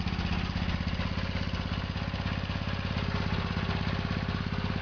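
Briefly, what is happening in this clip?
1980 Yamaha SR500's single-cylinder four-stroke engine idling steadily through its exhaust, running on its first start after fourteen years laid up.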